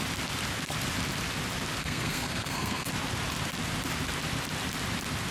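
Small wood campfire crackling faintly, with scattered sharp pops and one louder pop about half a second in.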